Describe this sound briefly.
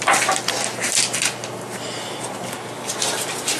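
Young bullmastiff puppies squealing and whining.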